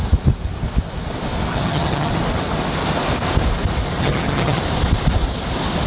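Strong storm wind blowing across the microphone: a loud, steady rushing with frequent irregular low thumps from gusts hitting the mic.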